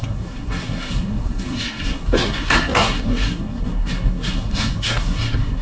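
Small knocks and rustles from a handheld camera being moved around a small tiled bathroom, about three a second over a low rumble, with one sharper clack about two seconds in.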